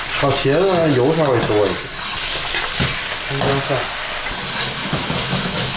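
Chili bean paste sizzling in hot oil in a wok, stirred with a metal ladle, with chopped scallion tipped in partway.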